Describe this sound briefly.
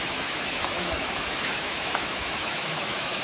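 Steady rushing of a waterfall, an even wash of falling water.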